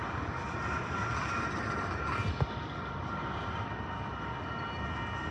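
Freight train of autorack cars rolling past, a steady rumble of steel wheels on rail with steady high-pitched tones over it. A single sharp knock comes about two seconds in.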